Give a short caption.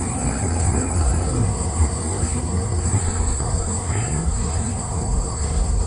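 Outdoor ambience of insects chirping steadily over a low rumble.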